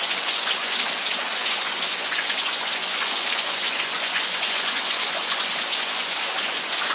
Soundscapes > Nature
Rain & Thunder on Back Porch - Edited
EDITED: Increased stereo width of original recording.
backporch, field-recording, nature, rain, storm, thunder, thunderstorm, weather